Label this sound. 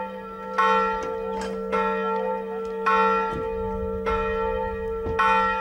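church bell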